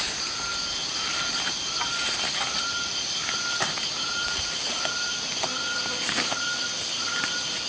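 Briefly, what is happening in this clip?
Forest ambience.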